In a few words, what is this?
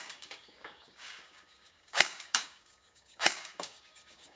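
airsoft rifle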